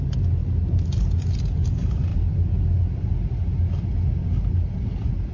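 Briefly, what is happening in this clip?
Steady low rumble of a moving car heard from inside the cabin.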